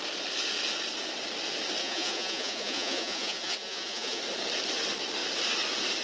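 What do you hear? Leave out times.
General Electric J79-11B turbojet running in afterburner, a steady, loud, hissing blast.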